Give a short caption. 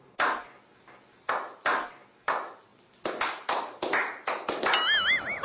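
A slow clap by a small group of men.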